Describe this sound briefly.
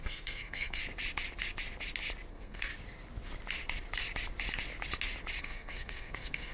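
A valve being lapped by hand into its seat in the aluminium cylinder head of a Jerry Howell V-twin model engine: a fine scratching as the valve is turned against its seat.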